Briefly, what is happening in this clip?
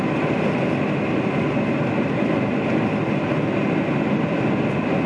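Steady cabin noise of a Boeing 747-400 climbing out after takeoff: its jet engines running at high power and the rush of air past the fuselage, heard from inside the cabin over the wing. The noise is even throughout, with a faint steady whine over the rumble.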